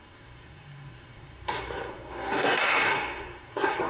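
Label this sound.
frying pan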